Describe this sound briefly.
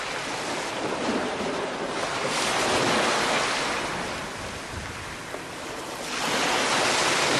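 Ocean waves breaking and washing onto a shore.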